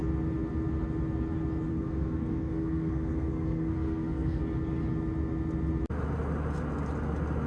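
Airbus A320 cabin noise at the window seat over the wing: steady jet engine and airflow noise with a strong, steady hum. About five and a half seconds in it cuts off abruptly and resumes as a more even rushing sound without the hum.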